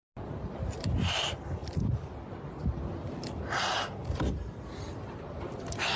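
Frightened kittens hissing in short breathy bursts, four hisses about two seconds apart, some with a low thump or spit beneath.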